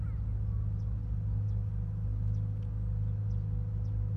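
A steady low mechanical hum, with faint short high chirps about once a second.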